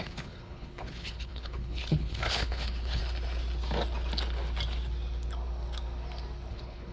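Metal chopsticks clicking and scraping against a glass food container, mixed with chewing, over a steady low hum.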